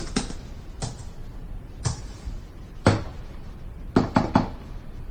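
Computer keyboard typing heard from a distance: faint, irregular keystrokes, several quick ones together, then pauses of up to a second.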